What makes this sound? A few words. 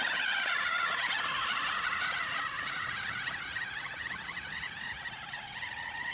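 RC car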